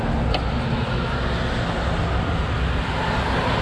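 Steady road noise of traffic passing on the highway.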